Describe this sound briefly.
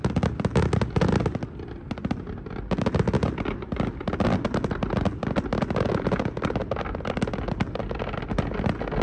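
Fireworks finale barrage.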